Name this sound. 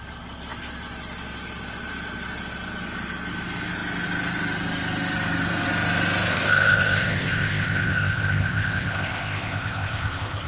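diesel engine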